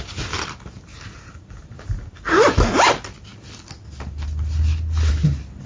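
Zipper on a fabric knitting-needle storage case being pulled open, in short faint rasps with some handling of the fabric case.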